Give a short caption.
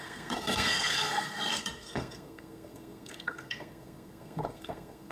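Metal slotted spoon scraping and clanking against a stainless steel stockpot while scooping soft cheese curds.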